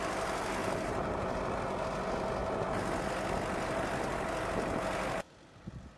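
Ford farm tractor's engine running steadily under load, turning the PTO-driven propeller, heard close up from aboard the floating tractor as a loud, even drone with a steady hum. It cuts off suddenly near the end, leaving a much quieter background.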